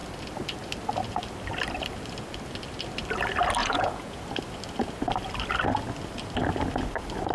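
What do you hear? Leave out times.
Underwater, irregular clicks, knocks and water swishes and gurgles from a spearfisher handling the speargun and a speared fish.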